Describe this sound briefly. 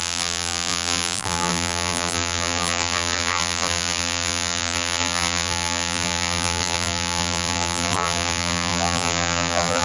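Yakisoba noodles and cabbage sizzling steadily on a large flat iron griddle, with metal spatulas scraping and clinking on the hot plate now and then.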